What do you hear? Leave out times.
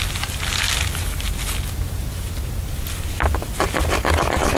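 A stone pestle ground round and round in a bedrock granite mortar hole.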